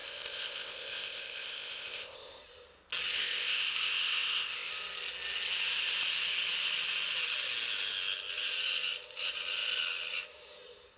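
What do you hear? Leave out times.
A small motorised tool grinding acrylic: a rasping hiss over a steady motor hum.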